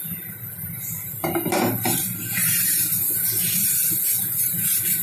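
Wooden spatula knocking and scraping against a nonstick frying pan as a thin gram-flour crepe is lifted and folded. It starts with a sharp knock about one and a half seconds in, followed by scattered light clicks and scraping.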